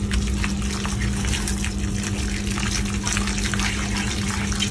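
Spaghetti in clam sauce sizzling and bubbling in a frying pan as it is stirred with a wooden spatula, a steady wet crackle of many small pops. A steady low hum runs underneath.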